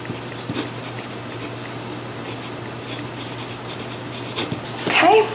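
Pen writing on paper: faint, scattered scratching strokes as words are written out by hand. A short vocal sound comes near the end.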